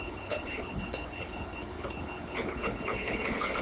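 A 15-needle commercial embroidery machine starting to stitch a cap: a thin high tone and a few separate clicks, then about halfway through the rapid, even tick of the needles sewing takes over and grows louder.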